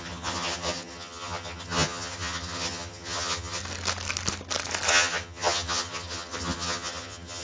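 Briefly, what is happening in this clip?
Thin plastic Lego parts bag crinkling as it is opened and emptied, with small plastic bricks clattering out onto a wooden table.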